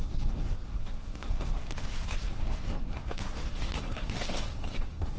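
Handling noise: crinkling and rustling broken by many sharp little clicks and taps.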